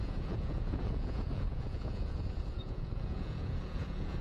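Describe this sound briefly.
Yamaha motorcycle riding at road speed: a steady, heavy rumble of wind on the microphone mixed with the engine running.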